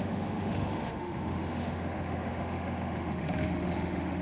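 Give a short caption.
Powertrac tractor's diesel engine running under load as the tractor drives through deep mud.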